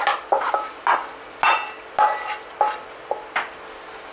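A bowl and a kitchen utensil knocking and tapping: about a dozen sharp knocks over some three and a half seconds, several with a short ring, as the last of a quiche filling is scraped and tapped out of the bowl into a flan dish.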